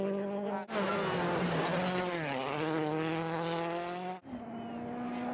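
World Rally Cars' 1.6-litre turbocharged four-cylinder engines running at high revs on a gravel stage, over three clips cut together about half a second in and about four seconds in. Partway through, the revs drop briefly and climb again. In the last clip a Citroën DS3 WRC is approaching.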